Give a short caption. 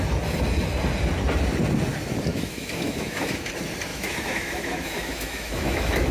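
A Baldwin narrow-gauge steam train running on the rails, a low rumble with scattered clicks.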